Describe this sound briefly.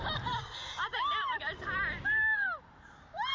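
Two women on a slingshot ride laughing and shrieking, with wind buffeting the microphone.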